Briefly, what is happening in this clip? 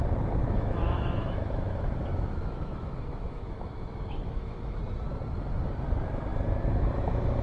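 Single-cylinder Kawasaki KLX dual-sport motorcycle engine running while riding, its pitch dipping gently and rising again, under steady wind and road noise.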